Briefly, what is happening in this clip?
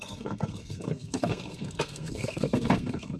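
Water slapping and sloshing against a small wooden boat's hull, with scattered knocks, over a steady low rumble.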